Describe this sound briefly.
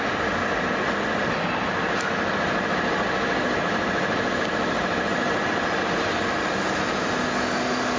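STM1325-3T three-spindle CNC wood router running: steady loud machine noise with a high spindle whine.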